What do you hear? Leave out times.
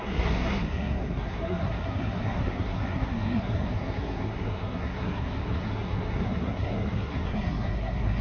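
The MAN D2866 six-cylinder diesel of a 2001 MAN NG313 articulated city bus running steadily, heard from inside the passenger cabin as a loud, even rumble.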